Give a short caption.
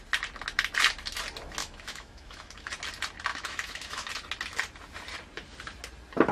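Crinkling and rustling of paper wrapping being handled, with small clicks of objects moved on a tabletop.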